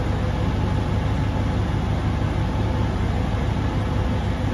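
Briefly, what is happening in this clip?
A 2009 McCormick C105 tractor's 98.6 hp Perkins diesel engine running steadily while the front loader is raised and lowered.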